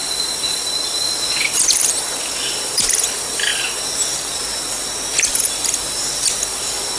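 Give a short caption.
Rainforest insects, crickets or similar, trilling as two steady high tones.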